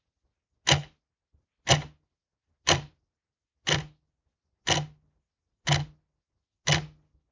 Sound effects > Objects / House appliances
Wall clock MKE600 Denoised
Subject : A home wall-clock ticking away. A denoised version Date YMD : 2025 July 12 Location : Albi 81000 Tarn Occitanie France. Sennheiser MKE600 P48, no filter.
wall-clock, processed, Tascam, tick, time, tick-tock, ticking, clock, Sennheiser, round-clock, FR-AV2, MKE600